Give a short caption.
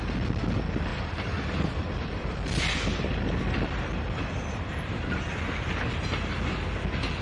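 Norfolk Southern diesel locomotives passing at low speed, a steady deep engine rumble with wheels clicking over the track.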